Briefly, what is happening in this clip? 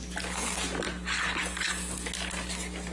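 Scattered rustling, crinkling and clicking handling noises picked up by a courtroom microphone, over a steady low electrical hum.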